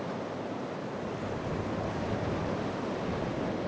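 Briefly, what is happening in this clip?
Rough surf breaking and washing, with wind buffeting the microphone and a steady low drone from a large sportfishing boat's engines as it runs through the waves.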